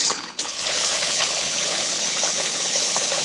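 Ice cubes clattering into a stainless steel bowl. Then, from about half a second in, a kitchen faucet runs steadily into the steel bowl of ice.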